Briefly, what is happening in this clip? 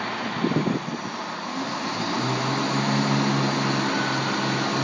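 Class 170 Turbostar diesel multiple unit in a station.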